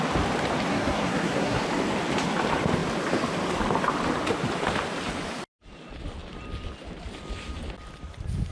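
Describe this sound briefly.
Water of a small rocky mountain stream rushing and splashing, a loud steady hiss with a few sharp clicks.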